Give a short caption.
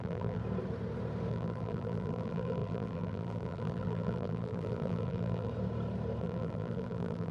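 Boat engine running steadily at low revs: a constant low hum that holds the same pitch and level throughout.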